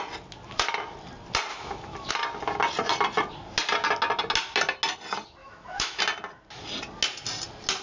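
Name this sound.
hammer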